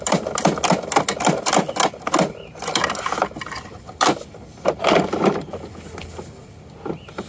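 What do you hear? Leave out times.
Runs of rapid plastic clicking and ratcheting from a Bruder toy garbage truck's bin-lifting mechanism being worked by hand, in several bursts of quick ticks with short pauses between.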